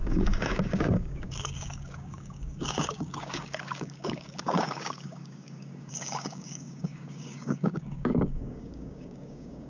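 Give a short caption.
Water splashing and sloshing against a small plastic boat's hull in irregular bursts, with a few sharp knocks, as a hooked trout is lifted from the water beside the boat.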